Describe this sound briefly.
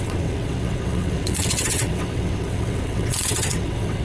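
T-handle tap wrench being turned by hand to cut threads in a steel part, giving four short bursts of quick metallic clicks, with a few fainter single clicks before them. A steady low hum runs underneath.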